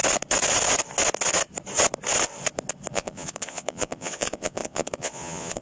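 Irregular scratching and rubbing noises with dense clicks and short crackly bursts, over a steady high hiss.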